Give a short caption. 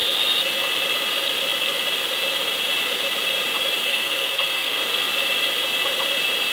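A trolling boat's motor and propeller heard underwater: a steady whine of several held tones over a faint hiss.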